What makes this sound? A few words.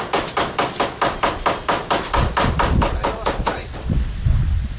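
hammer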